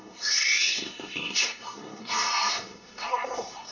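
A newborn baby crying in about four short, high-pitched wails while being swaddled.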